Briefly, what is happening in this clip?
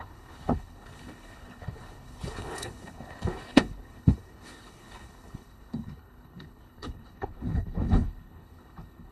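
Hard plastic knocks, bumps and clunks as a composting toilet is put back together: the base with its crank handle is set into place, and the top section is lowered onto it and fastened.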